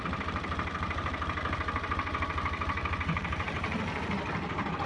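Tractor diesel engine running steadily with an even, rapid firing beat.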